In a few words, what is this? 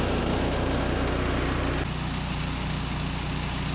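sawmill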